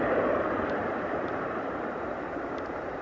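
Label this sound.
jet aircraft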